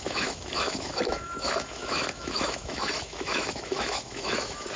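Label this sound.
stirring spoon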